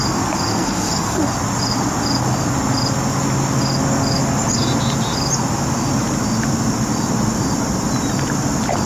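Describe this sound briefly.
Crickets chirping.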